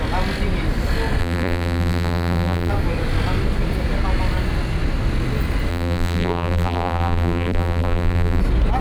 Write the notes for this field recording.
Outside the station, Traffic Sound